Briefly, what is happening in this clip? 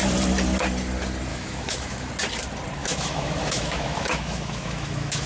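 Cleaver chopping and shaving the husk of young green coconuts on a wooden block.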